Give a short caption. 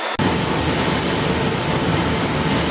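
Triumph TR1390 laser engraver running as it engraves lettering into a wooden axe handle.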